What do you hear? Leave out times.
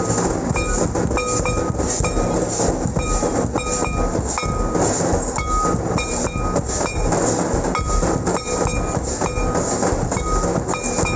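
Live drumming with metallic clinks in a steady, driving beat, loud and unbroken, with short ringing notes repeating on the beat.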